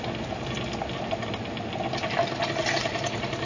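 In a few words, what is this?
magnetic stirrer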